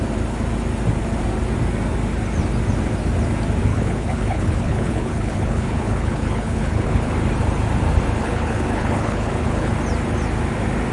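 Steady low rumbling noise, with a few faint, short high chirps.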